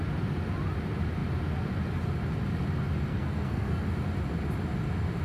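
Steady low rumble of a Boeing 787-8 in flight, heard inside the passenger cabin: engine noise and rushing air, with no change in level.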